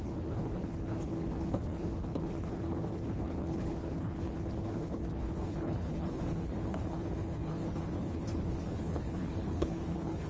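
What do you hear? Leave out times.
Boeing 737-800's CFM56 jet engines running at high power, heard from inside the cabin on the takeoff roll: a loud, steady rush of engine and runway noise with a steady hum underneath.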